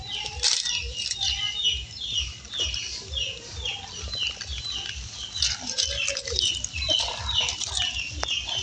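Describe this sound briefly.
A bird calling over and over.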